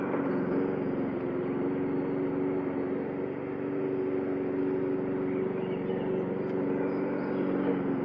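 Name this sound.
engine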